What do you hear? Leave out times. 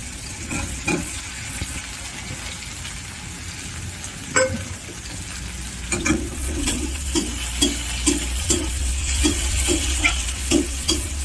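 Onions and green peas sizzling in oil in a metal kadai while a metal spatula stirs and scrapes, clinking against the pan now and then.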